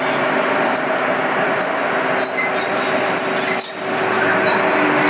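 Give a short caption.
EL2 electric mining locomotive and its coal train running past close by: a steady running noise with a thin high whine throughout.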